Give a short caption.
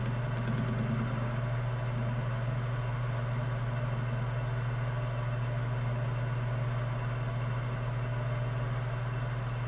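Metal lathe running steadily while turning down a steel bar, its motor and gearing giving a loud, even hum with a few faint brief hisses high up.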